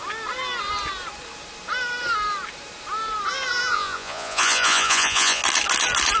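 A young lion gives a string of high, arching mewing calls, about one a second. About four and a half seconds in, a still camera's shutter fires in a rapid burst of clicks, about four a second and louder than the calls, which carry on beneath it.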